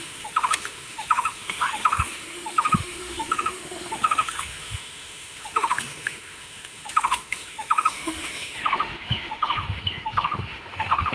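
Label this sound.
animal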